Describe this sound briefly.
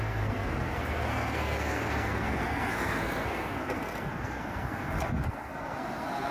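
Car driving on a street: steady engine and tyre noise that swells and eases a few times.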